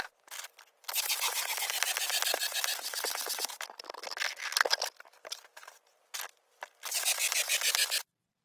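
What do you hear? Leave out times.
Handheld balloon pump being worked to inflate a latex balloon: a rushing hiss of air in several long stretches with short gaps between.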